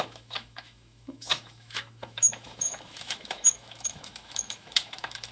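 A Sizzix hand-cranked die-cutting machine being loaded and run: clear plastic cutting plates click and tap into place, then the crank turns with a series of short, high squeaks from about two and a half seconds in, while the plates press a stack of tissue-paper layers against a flower die.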